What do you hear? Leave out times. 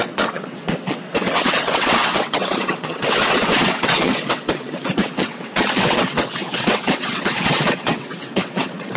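Norfolk Southern intermodal freight train's well cars rolling past close by: a loud, steady rolling noise with rapid, irregular sharp clacks and bangs of steel wheels on the rails and rattling car parts.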